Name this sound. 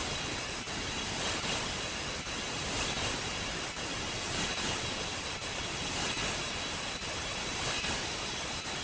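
floor sander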